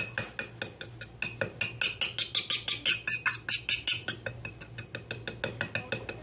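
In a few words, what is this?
metal bowl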